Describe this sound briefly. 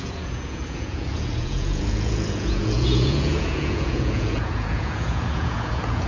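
Road traffic: cars passing with engine hum and tyre noise.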